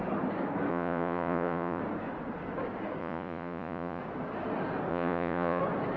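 Steady background noise, an even hiss-like hum with no distinct events, dipping slightly in the middle.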